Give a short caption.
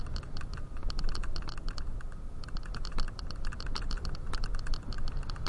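Scooter ridden along a road, heard from the handlebars: a fast, irregular clicking rattle over a low rumble of wind and road.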